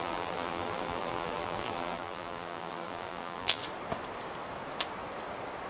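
Campfire of split kindling on seasoned oak logs burning with a steady rushing hiss, which drops a little about two seconds in, and three sharp crackles in the second half.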